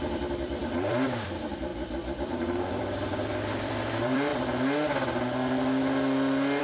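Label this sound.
race car engine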